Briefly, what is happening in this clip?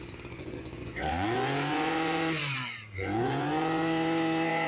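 Maruyama BigM BC20C brush cutter engine idling.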